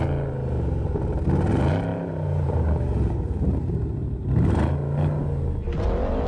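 Porsche Panamera Turbo's 4.8-litre twin-turbo V8 exhaust, revved in a series of blips, about four times, each rise in pitch followed by a fall back toward idle.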